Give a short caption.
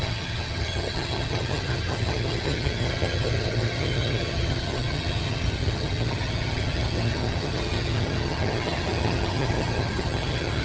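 Freight train cars rolling past at speed: a steady rumble of steel wheels on the rails.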